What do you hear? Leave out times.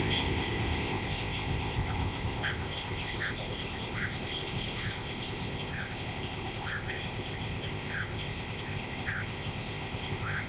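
Outdoor ambience of birds over a steady high insect drone.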